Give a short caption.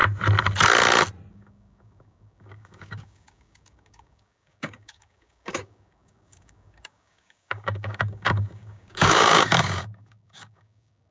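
Clicks, clinks and rattles of hands handling a car battery and its hardware in the engine bay.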